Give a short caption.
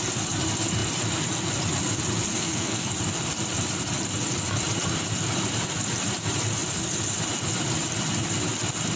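Flour-dredged beef cubes sizzling in hot olive oil in a stainless steel wok: a steady frying hiss that holds at the same level throughout.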